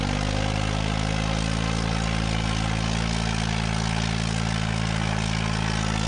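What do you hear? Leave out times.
New Holland 3630 tractor's three-cylinder diesel engine running hard under a heavy pull, throwing black smoke.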